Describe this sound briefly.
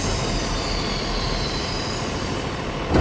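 A Cummins ISL9 diesel runs steadily while the hydraulic side-load arm of a Kann garbage body cycles.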